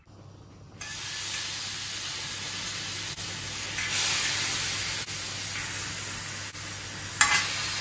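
Skewered chunks of marinated lamb and lamb fat sizzling on a hot flat pan as they are laid down, a steady hiss that starts about half a second in and swells briefly about three and a half seconds in as another skewer goes down. A short click near the end.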